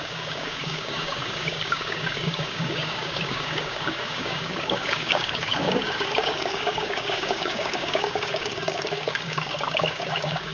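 Water splashing and trickling as split mung beans are rinsed in a ceramic bowl: hands stir the beans in the water, then the cloudy rinse water is poured off over the bowl's rim into a large basin of water.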